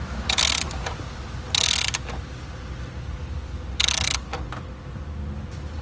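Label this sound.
ratchet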